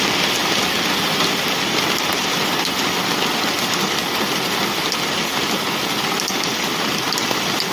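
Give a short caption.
Light rain pattering on a car's glass and body, heard from inside the car, with scattered sharper single drops.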